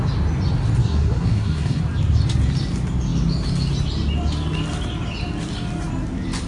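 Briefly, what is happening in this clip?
Low, steady background rumble with faint, scattered small bird chirps.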